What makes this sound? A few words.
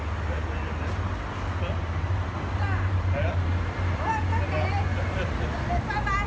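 traffic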